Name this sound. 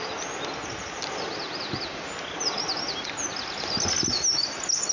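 songbird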